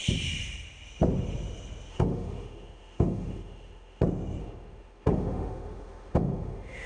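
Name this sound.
frame drum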